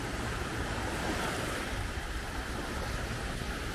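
Small surf breaking and washing up onto a sandy beach, a steady rush of water, with wind buffeting the microphone.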